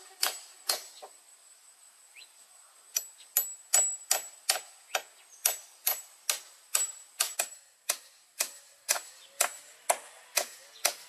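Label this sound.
hammer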